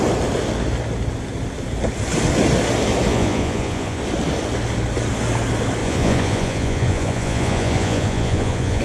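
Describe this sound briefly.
Sea waves breaking and washing over a rocky, pebbly shore, with wind buffeting the microphone.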